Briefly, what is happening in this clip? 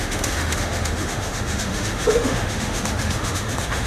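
Paintbrush rubbing fabric paint onto a plastic soda bottle, with a few light knocks from handling the bottle, over a steady low hum.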